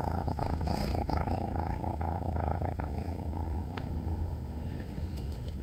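Kitten purring steadily and faintly, a sign of contentment; the purr is stronger in the first three seconds and softens after. A few soft clicks sound over it early on.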